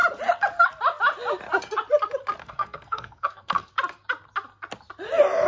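Several young women laughing hard together, in overlapping bursts.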